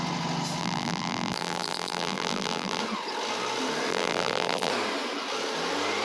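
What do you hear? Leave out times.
Diesel engine of a Lingong (SDLG) wheel loader running under test after a gearbox repair.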